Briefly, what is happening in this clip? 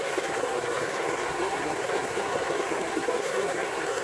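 Small birds chirping briefly over quiet countryside ambience.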